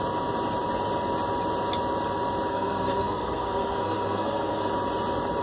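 Steady background hiss with a constant high-pitched hum, and a few faint clicks about a second apart.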